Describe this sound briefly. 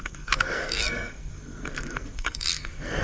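Irregular scraping, rustling and crunching with sharp clicks scattered through, typical of close handling of gear or movement through brush.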